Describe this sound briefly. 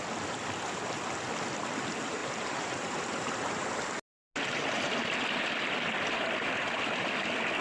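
Stream water rushing steadily.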